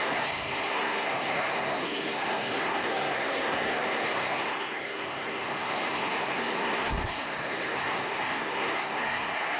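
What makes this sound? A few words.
vacuum cleaner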